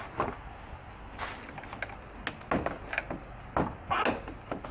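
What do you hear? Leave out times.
Small plastic push-pin retainer tabs on a Jeep Wrangler JK grille being pried and pulled out one after another: irregular sharp plastic clicks and snaps with handling rustle between them.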